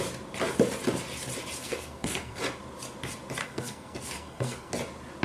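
A spoon stirring dry flour and salt in a plastic tub: repeated scraping strokes, about three a second, with a louder flurry of strokes near the end.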